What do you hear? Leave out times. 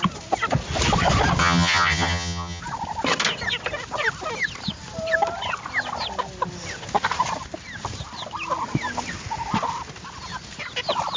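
A flock of chickens clucking as the birds come out of the coop, many short calls overlapping.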